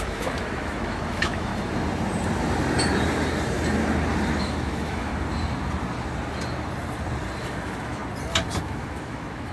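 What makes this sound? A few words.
traffic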